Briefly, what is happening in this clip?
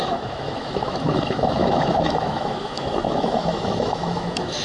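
Scuba diver breathing through a regulator underwater: a steady muffled gurgle of water and exhaled bubbles.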